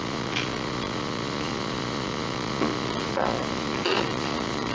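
Short sharp wooden clacks as a ring-necked parakeet pulls and bites at the little drawers of a small wooden cabinet. There are two faint clacks early, then two louder ones about three and a half and four seconds in, over a steady electrical hum.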